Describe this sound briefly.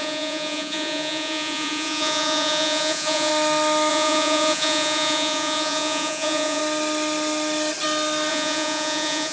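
CNC router spindle running with a steady whine as its bit mills a curved MDF cabinet-door part in swept passes.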